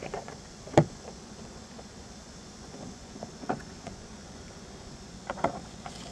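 Scattered light knocks and clicks of gear being handled against the plastic hull of a Hobie kayak. The sharpest knock comes just under a second in.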